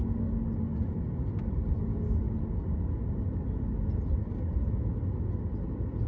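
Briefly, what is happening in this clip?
Steady cabin noise of a Boeing 737-8 MAX taxiing, heard from inside the cabin over the wing: a low, even rumble of its CFM LEAP-1B engines at taxi power.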